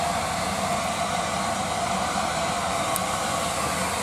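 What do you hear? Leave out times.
LNER A4 Pacific steam locomotive running light on the adjacent track, drawing closer and passing.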